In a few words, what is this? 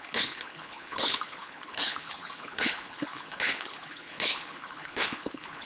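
bamboo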